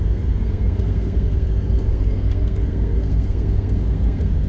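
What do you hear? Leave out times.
Car driving, heard from inside the moving vehicle: a steady low road-and-engine rumble.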